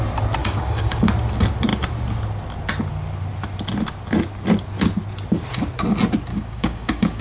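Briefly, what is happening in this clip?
Small clicks and taps of a screwdriver backing Torx screws out of the plastic casing of a Milwaukee M12 rotary tool, with the tool and screws handled on a bench.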